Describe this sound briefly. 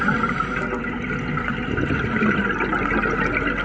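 Underwater scuba sound: a diver's exhaled air bubbles gurgling and rushing past the camera.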